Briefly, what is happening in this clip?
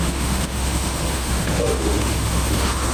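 Chicken pieces in a yogurt-and-spice masala sizzling in hot ghee in a non-stick pan, stirred with a wooden spatula. This is the frying-down stage, until the ghee separates from the masala.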